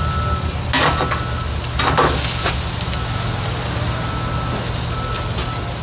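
Racks of pork ribs sizzling on a barbecue grill as they are turned with metal tongs, with two sharp clacks of the tongs on the grate, about a second and a half and about two seconds in.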